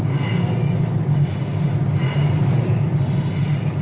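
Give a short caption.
Car driving in slow traffic, heard from inside the cabin: a steady low rumble of engine and road noise, with a few soft hissing swells of passing traffic.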